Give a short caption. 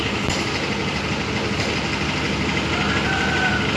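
An engine runs steadily with a low hum.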